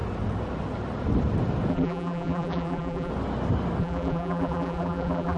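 Wind rushing and buffeting on the microphone through an open car window, over the low rumble of the car driving slowly. The gusts come and go, with a louder surge about a second in.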